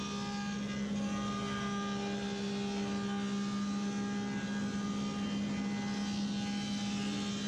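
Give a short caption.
Woodmaster 725 planer with a helical cutterhead running steadily with a constant hum.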